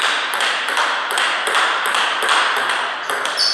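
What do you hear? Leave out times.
Table tennis rallies: the ball clicking in quick, even succession as it bounces on the table and is struck by the paddles.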